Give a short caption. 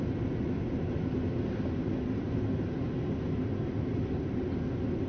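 Steady low rumble of road and engine noise heard inside a car's cabin while driving.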